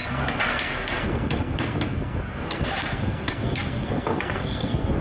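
Irregular sharp metal knocks and clinks, a few a second, as a hammer taps a washing-machine motor stator down onto its toothed metal housing, over a steady low background rumble.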